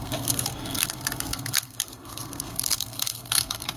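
Shattered Samsung Galaxy S5 screen assembly being peeled up off its frame, giving a string of small, irregular crackles and ticks as the heat-softened adhesive and cracked glass let go.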